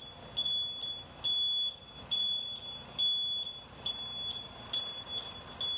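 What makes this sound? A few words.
backup alarm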